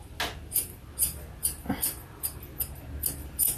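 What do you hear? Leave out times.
Grooming scissors snipping through a West Highland terrier's thick facial hair.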